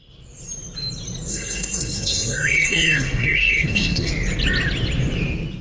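Birds chirping in quick, overlapping calls that glide up and down in pitch, coming in about a second in and fading away near the end.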